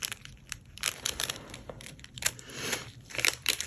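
Small clear plastic charm bags crinkling and crackling as gloved hands handle them, a run of irregular crackles and rustles.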